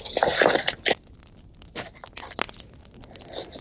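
Paper and sticker sheets being handled: a rustle lasting about a second, loudest near its end, then a few light taps and soft rustles.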